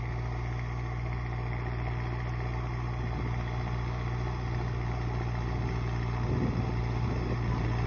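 Mahindra Arjun 555 Power Plus tractor's four-cylinder diesel engine running steadily under load while pulling a harrow through ploughed soil.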